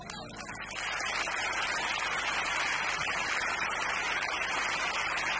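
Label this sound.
applause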